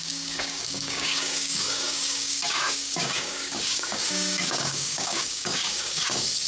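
Onions, curry leaves and ground spices sizzling in oil in a non-stick frying pan, stirred and scraped around with a slotted spatula in repeated strokes. The spices are frying off to release their aromas, with a little extra olive oil just added to stop them sticking.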